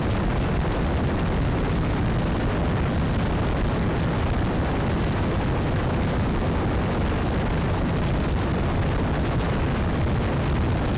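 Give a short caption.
Fire department boat under way: a loud, steady rush of wind on the phone's microphone mixed with the boat's engine and water noise, unchanging throughout.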